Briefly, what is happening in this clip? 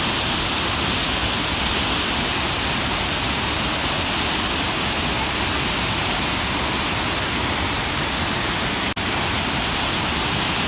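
Steady, close-up rush of a large waterfall, heavy white water pouring down into a narrow rock gorge.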